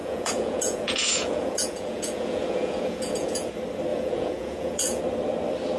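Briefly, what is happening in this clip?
Hand hammer striking a hot steel bar on a steel block while forging tong stock.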